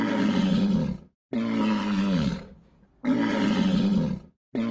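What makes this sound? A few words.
cat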